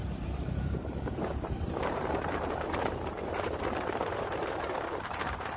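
Wind noise on the microphone over a vehicle's running engine and road noise, the wind growing much louder about two seconds in.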